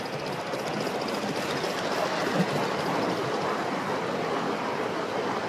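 A 1/30th scale live steam model locomotive running: a steady hiss, with a faint, rapid, even ticking that fades out about halfway through.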